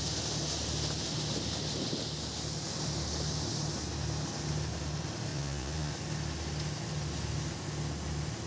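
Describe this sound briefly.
Motorboat under way.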